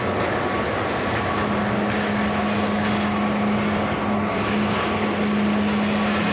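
Loud, steady machinery noise of a mill's small-bag packing line: a constant din with a low hum and a thin higher whine running under it.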